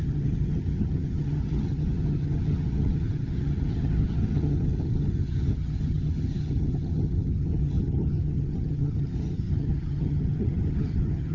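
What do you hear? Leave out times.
Wind buffeting the microphone of a chest-mounted GoPro on a moving bicycle, a steady low rumble mixed with street traffic.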